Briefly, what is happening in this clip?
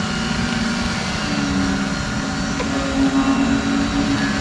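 Several small electric radio-controlled model airplanes flying overhead, their motors and propellers making overlapping drones that slowly rise and fall in pitch as the planes circle.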